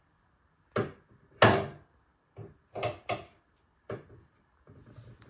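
Small objects being handled and set down on a shelf: a run of knocks and clunks, the loudest about one and a half seconds in, followed by faint rustling near the end.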